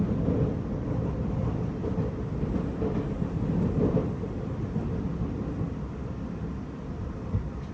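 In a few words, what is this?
train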